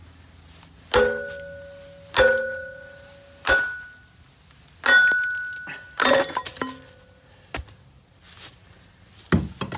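Hammer blows driving a log down onto the wedge of a kindling splitter: about six sharp strikes spaced a second or so apart, each with a short metallic ring, and a quick run of smaller cracks after the fifth.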